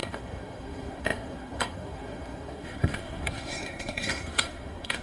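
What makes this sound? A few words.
handling noise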